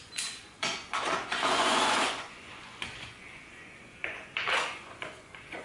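Hands-on work noises from refitting a car's center console: a scatter of sharp clicks and knocks, and about a second of scraping rustle near the two-second mark.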